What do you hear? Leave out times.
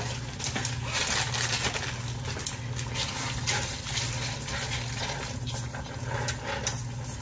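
Cooking dip in a pan: scattered light clicks and knocks of a utensil working the pan over a steady low hum.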